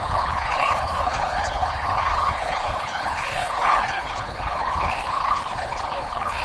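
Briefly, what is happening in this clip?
Dense, continuous chorus of many animals calling together across a wetland, with overlapping rolling calls that never break.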